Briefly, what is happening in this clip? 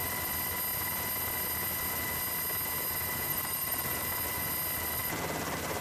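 Cabin noise of a helicopter in flight: a steady rushing noise with a high, multi-tone turbine whine on top.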